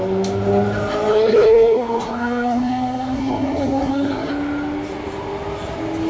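Mitsubishi GTO-thyristor VVVF inverter of a Toei 5300 series train accelerating, heard inside the car: a whine of several tones rising slowly in pitch, with steps in pitch about one and a half seconds in and again near the end as the inverter changes mode, over the low hum of the running train.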